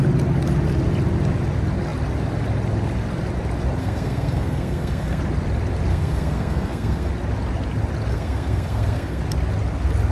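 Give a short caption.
River current flowing steadily past, a low, even rushing.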